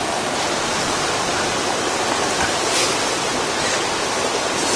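Steady, even rushing hiss with no speech, broken only by a couple of faint light rustles about three seconds in and near the end.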